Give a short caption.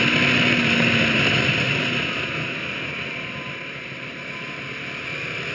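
Motorcycle being ridden on the road, heard from a camera on the bike: steady wind rush over the microphone with the engine running underneath, its pitch gliding up and down as the rider accelerates and eases off.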